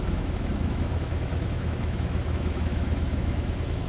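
Fishing boat's engine running with a steady low drone, in reverse to pull the boat off its launching trolley into the sea.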